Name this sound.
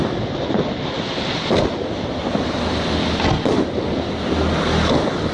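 fireworks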